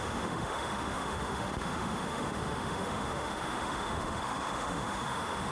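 Voyager 2 Plasma Wave Subsystem wideband recording near Neptune, played as audio: a dense, steady rushing hiss, strongest in the low and middle range, with a steady high tone running through it.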